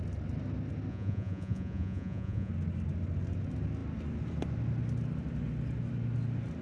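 Engine of an airport apron shuttle bus running as it drives, heard from inside the cabin as a steady low rumble with a hum underneath.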